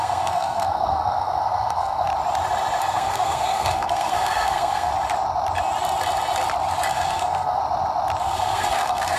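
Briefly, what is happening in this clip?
Steady whine of a radio-controlled toy wheel loader's small electric motor and plastic gearbox as it drives and pushes snow, with a higher gear buzz that cuts in and out several times.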